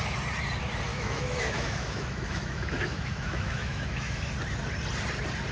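Electric RC off-road buggies racing on a dirt track: faint motor whines rising and falling over a steady low rumble.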